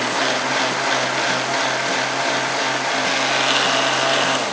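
Mixer grinder motor running steadily at speed with a constant hum, grinding cooked broccoli, potato and onion into a smooth soup, the liquid churning and splashing inside the steel jar.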